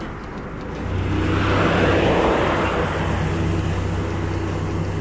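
A motor vehicle engine runs with a steady low hum from about half a second in. A swell of engine noise builds and eases, loudest about two seconds in.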